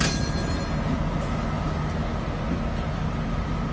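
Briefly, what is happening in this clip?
EMD GP38-2 and GP15-1 diesel locomotives running as the train rolls along.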